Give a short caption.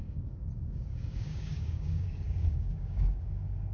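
Low, steady road and engine rumble inside a moving car's cabin.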